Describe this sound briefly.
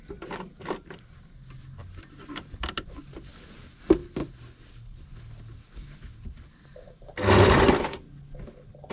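Kachiran electric household sewing machine stitching fabric in three runs.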